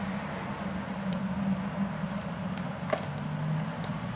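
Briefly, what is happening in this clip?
A few sharp clicks and light clinks from the metal chain strap of a small Michael Kors crossbody bag being handled and slipped over the shoulder.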